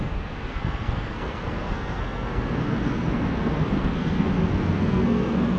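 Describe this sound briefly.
Steady city traffic rumble with wind buffeting the microphone.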